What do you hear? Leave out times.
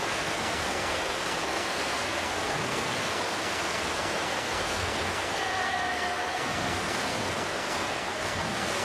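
Several swimmers splashing through freestyle lengths, a steady wash of churning water that echoes round an indoor pool hall.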